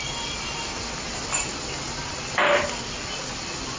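Minced meat simmering in a frying pan with a low, steady sizzle. A utensil clinks sharply against a pan once about two and a half seconds in, with a fainter clink a second earlier.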